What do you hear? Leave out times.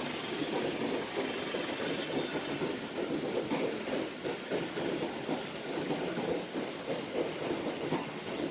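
Passenger train coaches rolling past close by, wheels clattering over the rails in a fast rhythm.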